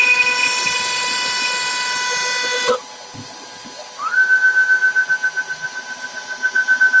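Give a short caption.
CNC router spindle cutting a wooden turkey box call blank on a rotary fourth axis.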